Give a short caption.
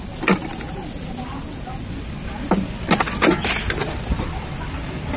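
Scattered light clinks and knocks of a metal camping cookware set being handled, a lid being fitted onto a small kettle. A steady high whine runs underneath.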